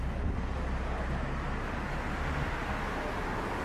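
Steady road traffic noise: a continuous rumble and hiss of vehicles on the street.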